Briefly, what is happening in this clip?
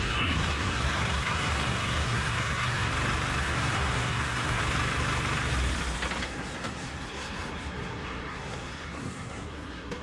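Small box-bodied truck reversing.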